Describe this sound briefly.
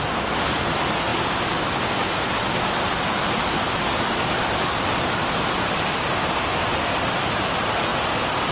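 Steady rushing of fast whitewater pouring through the Eisbach river's standing surf wave, an even, unbroken noise with no let-up.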